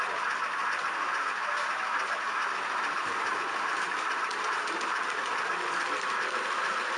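H0 model train running on the track close by: a steady whirring rolling noise, with light clicks over the rail joints in the second half.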